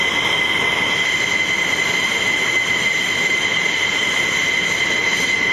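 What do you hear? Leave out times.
Pratt & Whitney F100 turbofan of a taxiing F-16 fighter: a steady high-pitched whine with one strong constant tone over a rushing jet noise.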